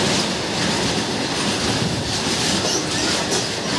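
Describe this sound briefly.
A goods train's covered freight wagons rolling past close on the next track: a loud, steady rumble with the clickety-clack of wheels over rail joints.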